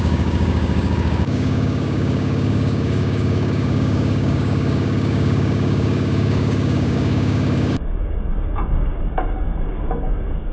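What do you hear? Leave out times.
Metal lathe running with a steady motor hum.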